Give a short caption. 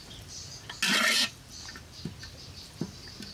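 Metal spatula scraping and clanking against a large steel wok as spaghetti is scooped out onto a steel tray. The clatters come at irregular intervals.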